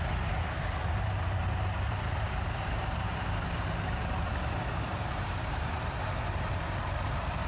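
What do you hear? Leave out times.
Several small vintage tractors driving past in a line, their engines running steadily with a low rumble.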